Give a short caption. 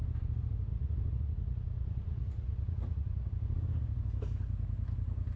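A Polaris RZR side-by-side's engine running under load.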